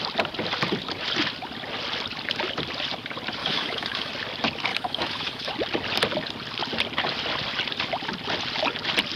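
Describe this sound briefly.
Sea water splashing and rushing along the hull of a canoe moving through choppy water, with frequent irregular splashes and wind on the microphone.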